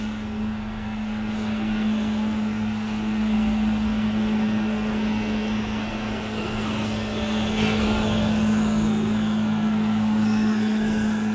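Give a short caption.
Downtown street traffic.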